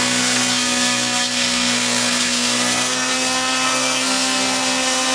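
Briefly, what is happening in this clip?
O.S. FS-200S four-stroke glow engine running.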